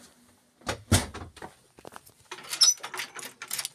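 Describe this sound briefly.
Footsteps and a door being opened and shut: a string of scuffs, clicks and knocks.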